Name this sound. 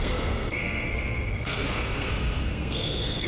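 badminton racket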